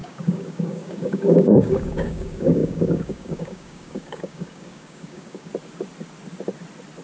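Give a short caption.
Muffled underwater rumble picked up by a GoPro held underwater on a pole.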